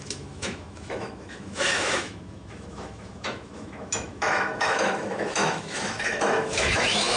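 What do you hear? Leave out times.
Knocks and clatter of handling on a steel table.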